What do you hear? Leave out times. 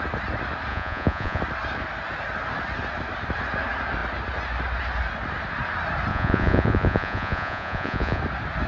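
A huge flock of snow geese honking together in a dense, continuous chorus.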